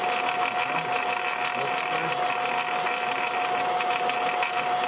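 Repaired Hanomag Kommissbrot gearbox test-running with a gear engaged, its gears meshing in a steady, even whine with one constant high tone over the running noise.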